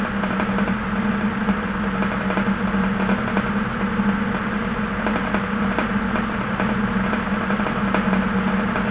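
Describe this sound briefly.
A steady low mechanical hum with no speech, unchanging in pitch.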